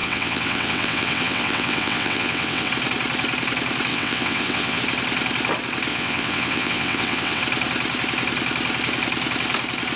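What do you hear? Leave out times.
Homemade belt-driven circular saw ripping a teak beam lengthwise: the blade's steady cutting noise over the engine that drives it, running evenly.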